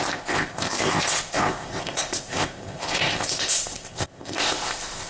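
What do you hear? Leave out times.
Hands squeezing and kneading a large mass of clear slime full of crunchy bits, giving repeated bursts of crackling and popping with each squeeze.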